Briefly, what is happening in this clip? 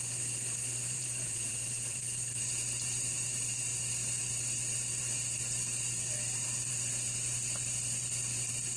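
2020 GE Profile dishwasher running a wash cycle: a steady hiss of water spraying inside the tub over a low, even hum.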